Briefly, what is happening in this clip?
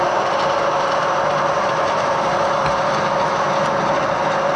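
Edgwick metal lathe running steadily under power while screw-cutting an Acme lead screw: a constant mechanical drone with a steady mid-pitched hum.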